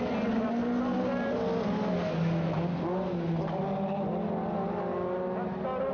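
Several Super 1600 rallycross cars' 1.6-litre engines running hard, their pitches overlapping and sliding up and down as the cars accelerate, shift and lift for corners.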